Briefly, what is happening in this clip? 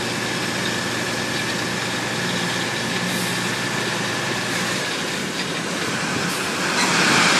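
Dump truck's engine running steadily while gravel and rubble slide out of its raised tipper bed with a rushing, rumbling hiss.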